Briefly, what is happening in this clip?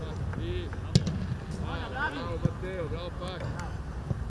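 Footballs being struck in a shooting drill.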